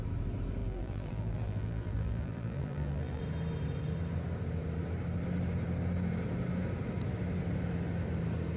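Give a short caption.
Low, steady engine drone of a heavy motor vehicle.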